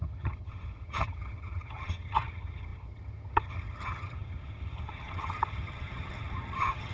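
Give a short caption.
Skis hissing and scraping over snow-covered ice while kite-skiing.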